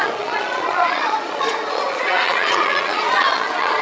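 Background chatter of several people talking at once.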